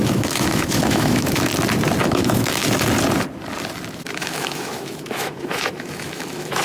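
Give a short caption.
Hands crushing and crumbling blocks of gym chalk: a rapid, dense run of dry crunches and crumbles.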